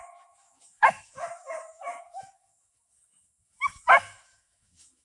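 Young hunting dogs barking and yipping: a few high yelps, a quick run of short barks, then two sharp, loud barks about three and a half seconds in.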